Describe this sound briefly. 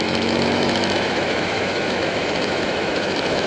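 Buell 1125R's V-twin engine running at speed on the road, under a heavy steady rush of wind and road noise.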